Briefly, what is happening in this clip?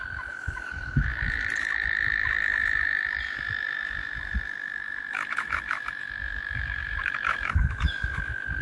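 Male toads trilling in a breeding chorus.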